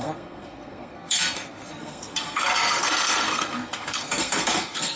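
Hot roasted nuts rattling out of an air fryer's metal mesh rotisserie basket into a stainless steel bowl. There is a sharp metal clink a little over a second in, then a dense rattle as the nuts pour, then several more clinks of metal on metal near the end.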